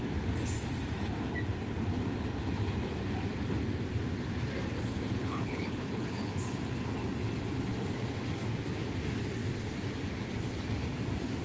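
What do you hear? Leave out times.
Freight train of rail tank wagons rolling past at speed: a steady, loud rumble of wheels on rail, with brief high squeals from the wheels now and then.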